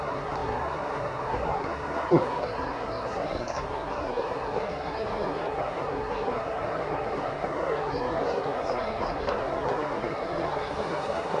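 Shallow stony river flowing, a steady rush of water over gravel. Two short runs of high chirps sound over it, and a single sharp knock comes about two and a half seconds in.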